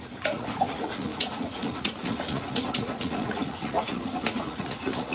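Rubber plunger worked rapidly up and down in a blocked toilet bowl, the water sloshing and splashing continuously with small sharp slaps, to clear the blockage.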